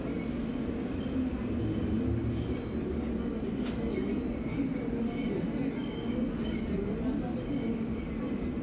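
New York City subway train running on elevated track, heard from inside the car: a steady rumble with wavering tones from the wheels and motors.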